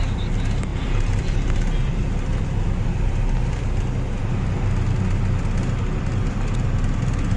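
A truck's engine running steadily with road noise, heard from inside the cab at cruising speed.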